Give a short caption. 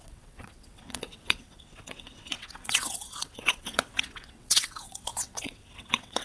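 Close-miked eating sounds of a person chewing moist dark chocolate cake with chocolate sauce. Sticky, wet mouth sounds and irregular sharp clicks keep coming throughout.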